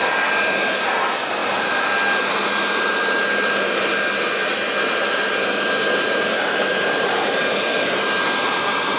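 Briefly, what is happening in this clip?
Small electric leaf blower running steadily, air rushing out of its tube over a car's engine bay, with a thin high motor whine above the hiss.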